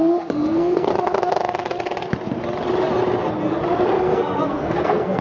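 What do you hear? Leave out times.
Turbocharged Toyota 1JZ straight-six in a drifting BMW E36, revving hard over and over.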